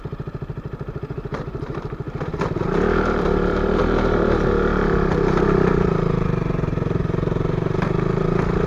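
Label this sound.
motorcycle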